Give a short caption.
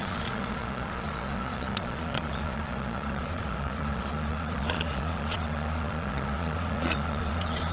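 Metal putty knife scraping and pressing thick two-part wood epoxy putty into a rotted wooden window sill.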